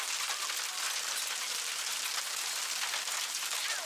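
Hail and rain pelting down hard on concrete and a patio roof, a dense, steady clatter of countless small impacts.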